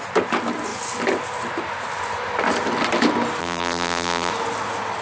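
Canada lynx landing on and stepping along a wooden bench: a few sharp knocks and taps as it jumps up, then another cluster of taps about two and a half seconds in as it moves along the seat toward the gourds.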